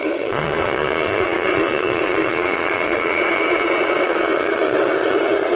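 Garden-scale model Rhaetian Railway train, an electric locomotive hauling coaches, running along outdoor track: a steady rolling rumble with a thin constant whine. The sound changes abruptly about half a second in and again near the end.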